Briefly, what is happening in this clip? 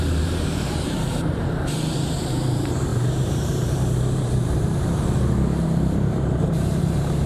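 Air-powered paint spray gun hissing as it sprays paint, in long bursts with a few brief breaks where the trigger is let go, over the low steady running of an air compressor.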